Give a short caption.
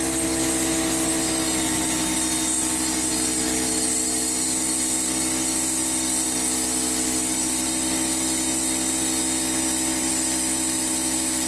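Air compressor running steadily and loudly, feeding air into a lawn-tractor tyre whose bead is being popped onto the rim with ignited brake-cleaner spray.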